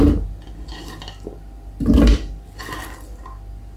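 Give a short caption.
Chopped red bell pepper dropped by the handful into a plastic blender jug: a few soft thuds and rustles of pepper pieces landing.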